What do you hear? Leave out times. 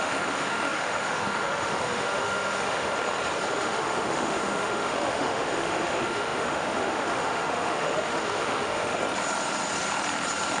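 Turbine helicopter running on the ground with its rotor turning: a steady loud rush with a high, steady whine.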